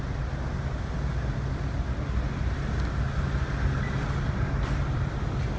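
Street traffic: vehicle engines running with a steady low rumble, and a couple of faint brief sounds about five seconds in.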